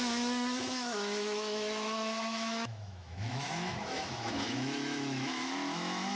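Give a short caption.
Rally car engines revving hard at full throttle, pitch climbing and dropping through gear changes as the cars come by one after another.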